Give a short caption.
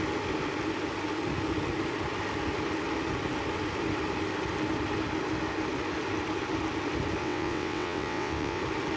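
Personal bullet-style blender running steadily at full speed, its motor whirring loudly as it purées cooked vegetables and rice into a smooth liquid baby food.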